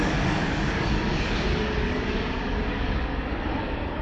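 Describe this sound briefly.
Jet noise of an ANA Boeing 787-8 Dreamliner's twin Rolls-Royce Trent 1000 turbofans on final approach, gear down, passing low overhead.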